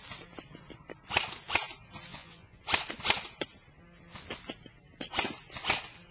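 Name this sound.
footsteps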